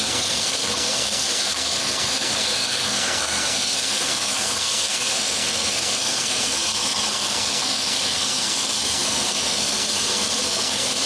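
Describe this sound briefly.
Fish fillets sizzling as they fry in a hot frying pan: a loud, steady hiss.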